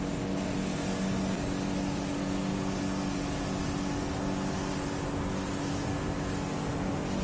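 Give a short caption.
A 200 HP Mercury outboard running steadily at speed with the boat on plane, its drone under a constant hiss of water and spray off the hull.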